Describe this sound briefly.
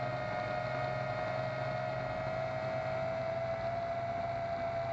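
Quadcopter's electric motors and propellers whining steadily in flight, heard from an action camera mounted on the drone's frame, the whine wavering slightly in pitch.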